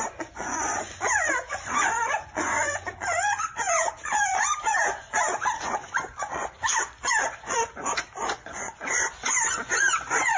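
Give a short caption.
Young puppies whimpering and crying in a steady stream of short, high, wavering calls, several overlapping at once.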